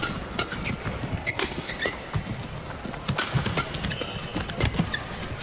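Badminton rackets striking a shuttlecock in a fast doubles rally: sharp, short cracks about once a second, with brief squeaks of shoes on the court between them.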